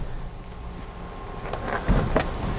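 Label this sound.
car seat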